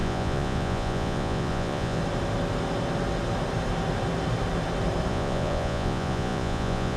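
Steady drone of running machine-shop machinery: a low hum under an even hiss. A faint, steady whine comes in about two seconds in and stops about four seconds later.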